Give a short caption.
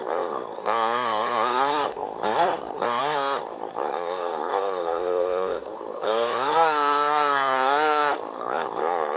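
Honda Recon ATV engine running.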